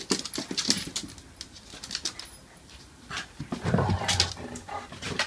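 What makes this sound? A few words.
dog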